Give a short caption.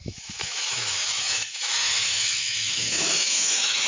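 Model rocket's D-class solid motor lighting.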